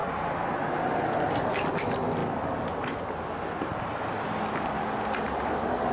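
Road traffic passing on a highway: a motorhome and cars driving by, their tyre and engine noise swelling as each one goes past.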